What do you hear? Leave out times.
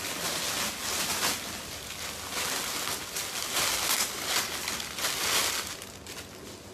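A clear plastic garment bag crinkling and rustling as a piece of clothing is pulled out of it and handled.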